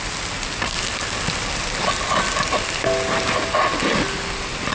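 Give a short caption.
Pancakes frying in oil in a cast-iron skillet over campfire coals, a steady sizzle with scattered small pops and clicks and a few brief scrapes of a carved wooden spatula in the pan.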